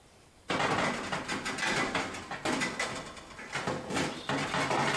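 Metal wire smoker racks rattling and clinking as they are handled and slid into the Big Chief electric smoker: a quick run of clicks, scrapes and knocks that starts suddenly about a second in.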